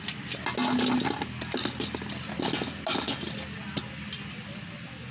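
Lemons tipped from a steel plate into a metal pot, clattering and knocking against the metal in several quick bursts through the first three seconds, with a last knock about four seconds in. A steady low hum runs underneath.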